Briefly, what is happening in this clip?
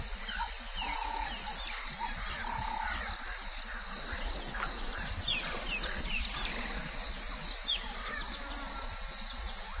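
Bush ambience: many short bird calls and chirps, scattered throughout, over a steady high hiss and a low hum.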